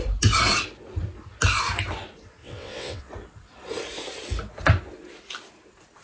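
A woman coughing several times in short bursts between mouthfuls of noodles, her throat irritated by the chili heat of extra-spicy Buldak ramen.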